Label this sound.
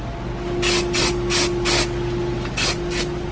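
spray can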